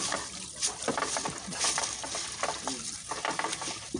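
Wet fishing net being hauled by hand over the side of a wooden outrigger boat. Water splashes and drips off the mesh, with irregular clicks and knocks as the net and its floats hit the hull.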